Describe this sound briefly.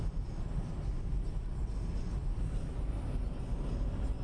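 Steady low rumble of road and wind noise inside a car cruising at freeway speed.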